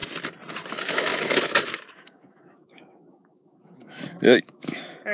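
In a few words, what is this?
fabric rustling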